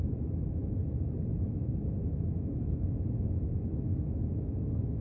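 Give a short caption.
Cabin noise of an Airbus A319 on approach, heard from a window seat beside the wing: the engines and the airflow past the fuselage make a steady low drone.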